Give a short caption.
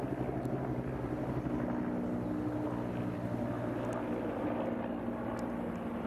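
Engine drone of an aircraft passing overhead.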